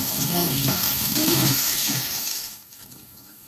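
Kitchen tap running into the sink as beet-stained hands are rinsed under it; the water is shut off about two and a half seconds in.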